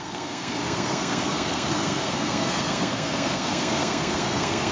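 Pressure washer spraying a steady jet of water onto a mud-caked truck wheel and tyre.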